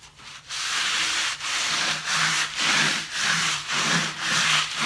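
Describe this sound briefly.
Cloth rubbing over a milk-painted wooden table top, wiping off the excess oil wax sealer.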